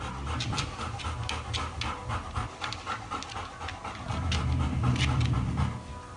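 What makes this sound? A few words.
puppy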